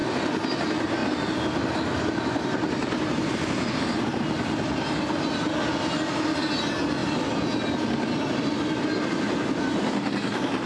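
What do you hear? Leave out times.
Double-stack intermodal freight cars rolling past, a loud steady rumble and clatter of steel wheels on rail with a continuous hum.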